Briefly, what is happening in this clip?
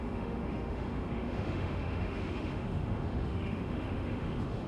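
Steady low rumble with a constant wash of noise from a large container ship passing close to shore.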